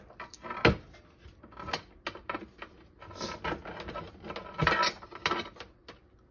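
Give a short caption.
Sharp clicks and knocks as a two-slice pop-up toaster is handled.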